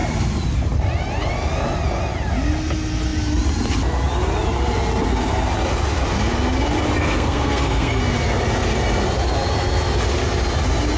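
Small electric motors of remote-control model trucks whining, their pitch rising and falling every few seconds over a steady low rumble and hiss.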